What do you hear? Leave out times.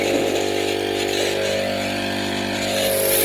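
Engine of a firefighting quad running steadily at an even speed while its pump drives a water jet through the hose.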